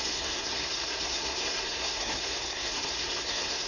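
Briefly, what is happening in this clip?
Cafemasy electric home coffee roaster running steadily, its motor turning the stirring arm as coffee beans swish and rattle around the heated pan.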